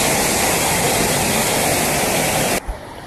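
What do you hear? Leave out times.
Steady rush of a mountain creek and waterfall tumbling over rocks.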